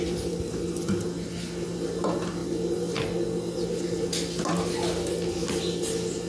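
Cooked chayote halves being moved with a fork from a metal pot into a plastic bowl: about five light knocks and taps of fork and vegetable against the pot and bowl. A steady low hum runs underneath.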